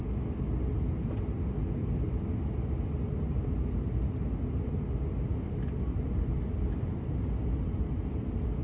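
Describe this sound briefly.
Steady cabin roar of an Airbus A320-232 in descent, heard from a window seat beside the wing: low, even rumble of airflow and its IAE V2500 turbofan engines.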